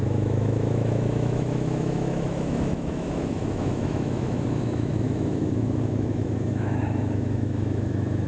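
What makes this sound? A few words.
motorcycle engine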